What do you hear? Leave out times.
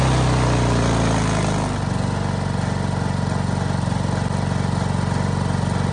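Honda EU2200i inverter generator's single-cylinder engine running steadily.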